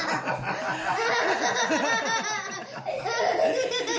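A young boy laughing hard, a long run of quick repeated laughs.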